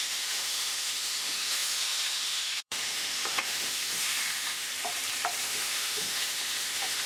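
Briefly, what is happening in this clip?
Rohu fish head and tail pieces, coated in turmeric and salt, sizzling in hot oil in a non-stick wok, with a wooden spatula turning them and tapping the pan a few times.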